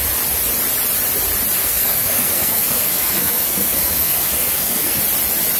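Steady rush of a waterfall and the white-water river tumbling over boulders below it, an even roar with no breaks.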